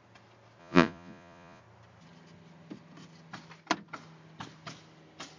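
Clicks and knocks from a truck's plastic center console being put together by hand: one loud snap about half a second in, then a run of lighter clicks in the second half, over a faint steady hum.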